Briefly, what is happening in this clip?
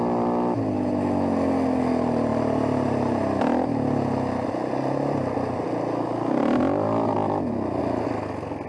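Quad bike engine running while riding.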